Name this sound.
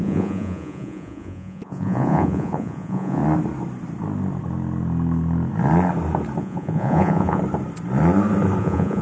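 car exhaust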